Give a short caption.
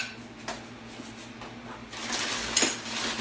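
Metal hand tools and small fittings clinking and rattling as they are handled, with many irregular clicks and knocks. A steady low hum runs underneath.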